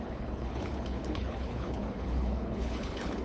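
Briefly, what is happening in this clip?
Cardboard box flaps being opened and crumpled kraft packing paper rustling as it is pulled out, over a steady low rumble.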